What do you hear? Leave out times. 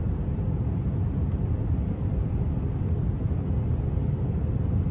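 Airbus A350 cabin noise on approach with the landing gear down: a steady low rush of engines and airflow.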